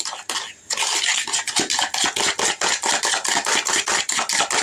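A fork beating cornmeal batter in a mixing bowl, clicking and scraping against the bowl in quick, even strokes of about six a second, starting about a second in.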